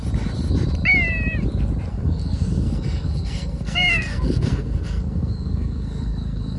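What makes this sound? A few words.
cat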